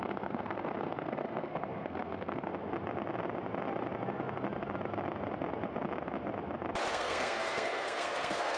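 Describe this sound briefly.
Fireworks barrage: a dense, continuous rapid crackle of shell bursts and reports, like machine-gun fire.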